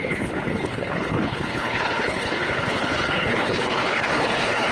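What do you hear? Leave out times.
A formation of military helicopters, among them a Mil Mi-24 and a Mil Mi-17, flying low overhead.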